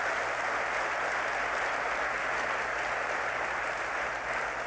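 Large auditorium audience applauding steadily, easing off slightly near the end.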